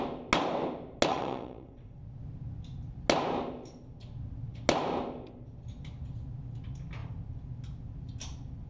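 .22 rimfire target pistol (Walther GSP) shots, heard from beside the target: five sharp cracks, three in quick succession and two more spaced out, each ringing in the range hall, followed by a few much fainter cracks.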